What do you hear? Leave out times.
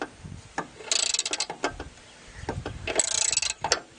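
Hand socket ratchet clicking in repeated bursts of quick strokes, running down the self-threading bolts that hold a new spindle assembly to a riding mower deck.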